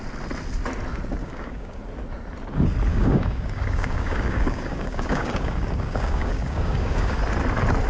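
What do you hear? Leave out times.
Mountain bike rolling along a dirt flow trail: wind rumbling on the microphone over the hiss of the tyres, with occasional knocks from bumps, swelling and easing as the speed changes.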